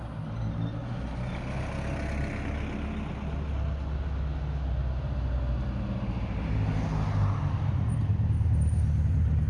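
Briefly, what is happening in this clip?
Historic Fiat Ritmo rally cars' petrol engines running.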